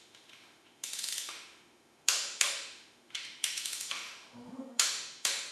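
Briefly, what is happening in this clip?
Torque wrench tightening front cover bolts to 25 Nm: a series of sharp metallic clicks, with short bursts of rapid ratchet clicking as the handle is swung back between pulls.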